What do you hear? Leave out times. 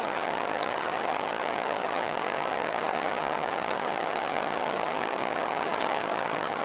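Steady rush of a shallow, stony river flowing over rocks.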